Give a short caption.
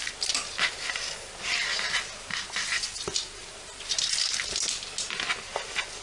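Hemp cord rustling and rasping against fingers in short, irregular bursts as square knots are worked and pulled tight, with a few light clicks.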